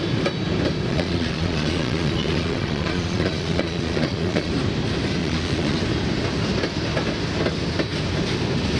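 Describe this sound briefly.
Freight train of covered grain hopper cars rolling past close by: a steady rumble of steel wheels on rail, with frequent clicks as the wheels cross the rail joints.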